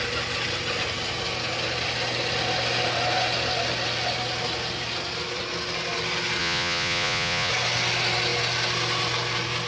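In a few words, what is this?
band saw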